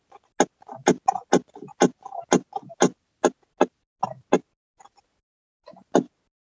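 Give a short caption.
Electric hand mixer beating peanut-butter dough in a plastic bowl, heard through a video call's noise suppression, which strips out most of the motor sound.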